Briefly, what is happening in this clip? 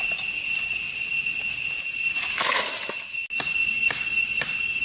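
Forest insects droning steadily at a high pitch.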